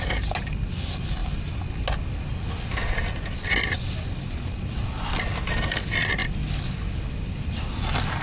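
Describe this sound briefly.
Cooking utensils scraping and clinking at intervals.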